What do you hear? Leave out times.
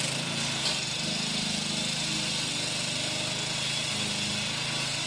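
Engine-driven walk-behind lawn mower running steadily while cutting dry, dusty grass.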